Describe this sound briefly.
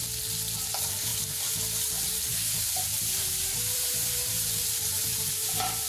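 Onion pieces sizzling in hot oil in a metal frying pan, stirred with a long metal chef's spoon that scrapes and clicks against the pan a few times.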